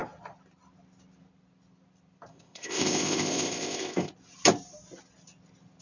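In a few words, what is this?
sewing machine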